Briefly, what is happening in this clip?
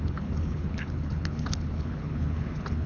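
A duck calling over a steady low hum, with many faint clicks.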